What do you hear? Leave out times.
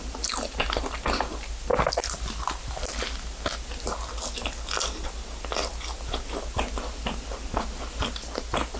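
Biting into and chewing a fresh-strawberry cream croissant, the flaky pastry crunching and crackling in many small crisp snaps. A steady low hum runs underneath.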